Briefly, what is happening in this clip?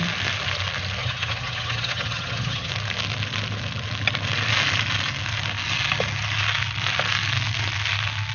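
Blended pasilla chile sauce sizzling as it is poured onto frying beef steak in a hot clay cazuela.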